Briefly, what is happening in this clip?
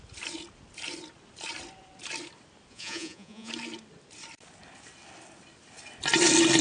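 A goat being milked by hand into an aluminium pot.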